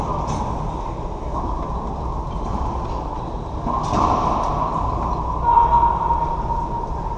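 Athletic shoes squeaking and scuffing on a hardwood racquetball court floor over a steady low rumble, with a longer squeak about five and a half seconds in.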